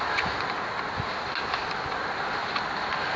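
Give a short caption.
Sharp plastic clicks and taps as a small screwdriver levers plastic spacers into place on the base of a Fiamma caravan door lock. There are a handful of separate clicks.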